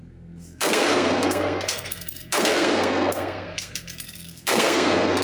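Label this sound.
rifle gunshot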